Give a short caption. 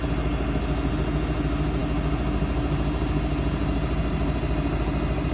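Samsung washing machine running on a heavy 60°C wash.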